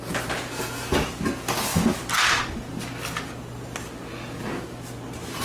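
Things being handled and knocked about while someone fetches a roll of double-sided tape: scattered knocks and clatters, the loudest a brief rattle about two seconds in and another knock near the end, over a faint steady hum.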